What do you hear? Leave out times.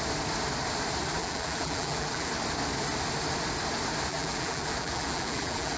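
Small waterfall pouring into a shallow creek pool: a steady, even rush of water.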